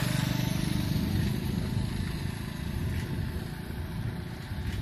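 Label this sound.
motor vehicle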